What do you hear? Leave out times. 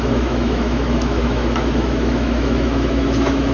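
Steady low hum in a small room, with a few sharp clicks and taps of metal utensils against an aluminium foil roasting pan.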